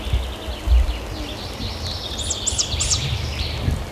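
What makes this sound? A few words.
songbird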